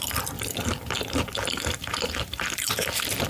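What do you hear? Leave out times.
Close-miked wet chewing and mouth sounds of someone eating raw silver pomfret (butterfish) sashimi: a dense, continuous run of small clicks and smacks.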